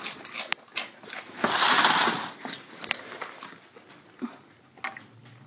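A dog crunching and chewing a dried cod-skin treat: scattered sharp crunches, with a louder rustle lasting under a second about two seconds in.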